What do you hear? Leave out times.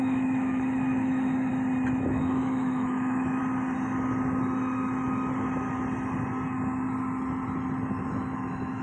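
Heavy diesel road-construction machinery running steadily, its engine holding a constant tone.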